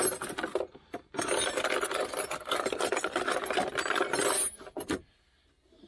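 Hands rummaging in a plastic storage compartment: loose tools clinking and rattling, gloves rustling, and items knocking on the plastic. It stops about five seconds in.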